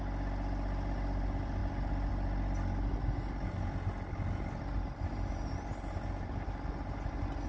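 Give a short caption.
John Deere 2025R compact tractor's three-cylinder diesel engine running steadily while the 260B backhoe's hydraulics swing and lower the boom and bucket.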